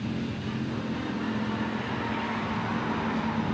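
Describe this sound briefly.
Honda TMX 125 Alpha's single-cylinder four-stroke engine idling steadily while it is being tuned.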